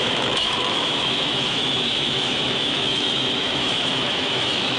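Loud, steady hissing machine din from a large forging hammer working a glowing steel billet, with two faint knocks in the first second.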